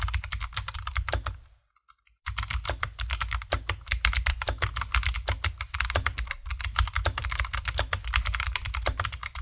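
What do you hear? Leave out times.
Fast continuous typing on a custom full-size mechanical keyboard with stock Kailh Box Jade clicky switches and foam inside the case: a dense stream of sharp clicks.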